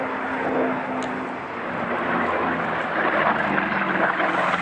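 Curtiss Hawk 75's Pratt & Whitney R-1830 radial piston engine running in flight during an aerobatic display. The engine note shifts in pitch about two seconds in and grows louder toward the end.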